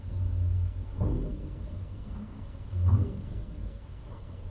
heinerscheid, wind mill
At a wind mill tower of an older wind energy plant. The low sound of a regular mechanic move plus some metallic accents.
Heinerscheid, Windmühle
Bei einer Windmühle von einem älteren Windenergiepark. Das tiefe Geräusch von der regelmäßigen mechanischen Bewegung sowie einige metallene Akzente.
Heinerscheid, éolienne
Le mât d’une éolienne dans une ancienne ferme éolienne. Le bruit bas d’un mécanisme régulier plus quelques bruits métalliques.
Project - Klangraum Our - topographic field recordings, sound objects and social ambiences